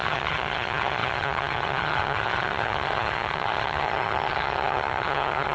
Комитетская ул., Королёв, Московская обл., Россия - Train warning
This fragment conteins female voice warning about trains coming by the way number one and the way number two and the sound of passing trains.
Used Zoom H2n and Roland CS-10EM stereo microphone